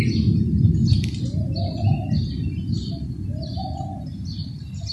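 Low rumble of thunder dying away, while small birds keep chirping about twice a second and a dove coos now and then.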